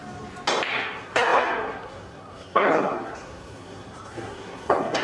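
Pool balls knocking sharply four times, each knock ringing on briefly, as the balls are gathered and set down on the table to be racked.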